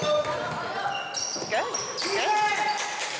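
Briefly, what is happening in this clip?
A basketball bouncing on a hardwood gym floor during play, with many voices of players and spectators calling out in the echoing hall.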